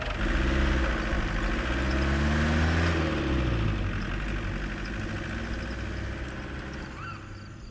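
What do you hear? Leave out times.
A vehicle engine running.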